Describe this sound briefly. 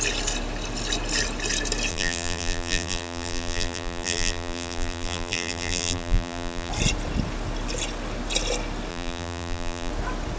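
Green coolant glugging as it is poured from a plastic jug into a Porsche Boxster 986's coolant reservoir, topping up the cooling system after the air has been bled.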